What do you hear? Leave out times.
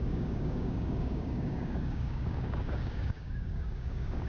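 Steady drone of a high-wing single-engine light airplane's engine and propeller, heard from inside the cabin in level flight, with wind noise on the microphone.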